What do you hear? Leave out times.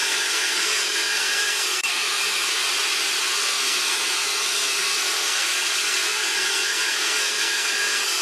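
Upright vacuum cleaner running steadily with a constant whine, its hose nozzle being drawn over a cat's fur.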